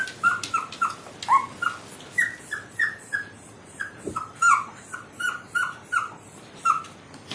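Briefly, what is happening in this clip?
Two Maltese puppies playing, giving short high-pitched cries in three clusters, with scuffling and sharp clicks and knocks as they tussle on a plastic tray and the floor.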